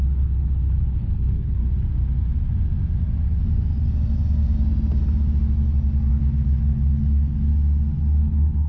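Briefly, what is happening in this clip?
BMW 2002's M10 four-cylinder engine heard from inside the cabin while driving.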